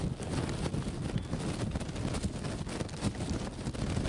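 Wind buffeting the camera microphone: an uneven, gusty low rumble.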